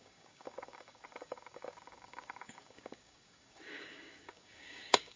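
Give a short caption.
A hand-carved maple wooden stamp knocking and clicking against paper and the tabletop as it is pressed and handled. First come soft, scattered clicks.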